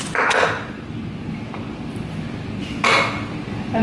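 A few sharp knocks of kitchen items being handled and set down on a counter: three in quick succession at the start, then one more about three seconds in, with quiet between.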